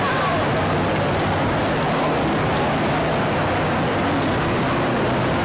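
Loud, steady din of a large, crowded exhibition hall, recorded so hot that it sounds distorted and rumbling, with no distinct event standing out.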